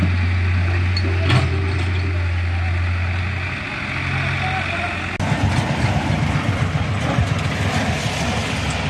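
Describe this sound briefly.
Diesel tractor engines running.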